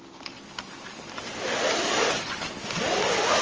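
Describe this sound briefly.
Rustling and scraping of a heavy coat as it is adjusted by hand, with a zipper being worked. A louder burst of rustle comes early, and scattered small clicks follow later on.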